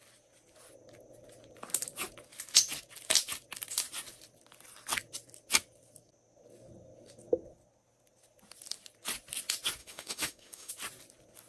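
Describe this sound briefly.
Hands kneading, pressing and stretching glossy slime: sticky crackling and popping clicks in irregular bursts as the slime is squeezed, folded and pulled apart.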